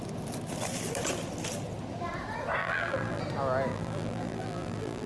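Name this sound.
shopping cart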